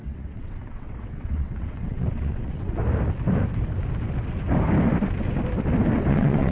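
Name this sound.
mountain bike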